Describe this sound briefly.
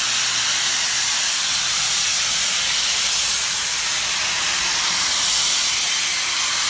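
Narrow-gauge coal-fired steam locomotive venting steam from the top of its boiler: a loud, steady hiss.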